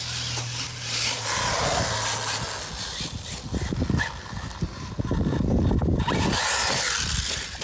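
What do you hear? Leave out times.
Arrma Typhon 6S 1/8-scale RC buggy running on a 4S LiPo across grass, its brushless electric motor whining as it speeds up and backs off. It grows loud in several swells.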